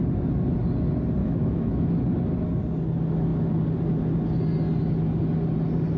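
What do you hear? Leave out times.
Steady, loud cabin roar of an Airbus A330-200 with Rolls-Royce Trent 700 engines, shortly after takeoff: engine drone and rushing airflow.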